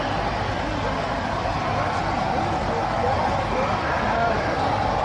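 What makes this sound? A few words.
turboprop aircraft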